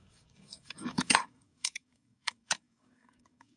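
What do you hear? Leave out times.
Rusty steel gun parts clinking and clicking as they are handled, unscrewed and set down on concrete, with a screwdriver tapping and scraping on metal.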